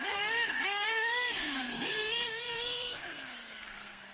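Modded Picco .28 P3 two-stroke nitro engine of an HPI Savage X RC monster truck, idling and then revving in throttle bursts: two quick blips, then a longer pull held for about a second before the pitch falls back to a steady idle near the end.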